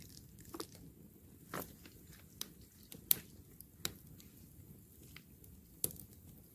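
Wood campfire crackling, with a few sharp pops at irregular intervals over a low steady rush, the loudest pop about three seconds in.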